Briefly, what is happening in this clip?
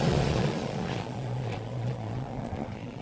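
A car engine starting close by: a sudden burst of noise.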